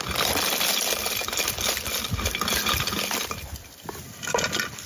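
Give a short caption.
Lump charcoal poured from a metal pail into a clay brazier.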